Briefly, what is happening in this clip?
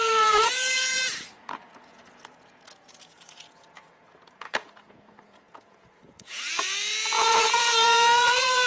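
Oscillating multi-tool running with a steady high whine as its blade cuts through a plastic skid plate.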